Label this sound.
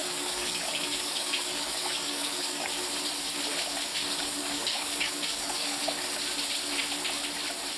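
running water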